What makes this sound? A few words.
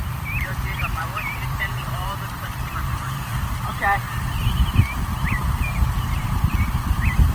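wind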